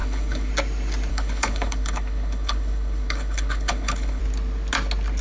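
Scattered small plastic clicks and taps as a USB stick is handled and pushed into a USB adapter port, the sharpest click about four and a half seconds in, over a faint steady electrical hum.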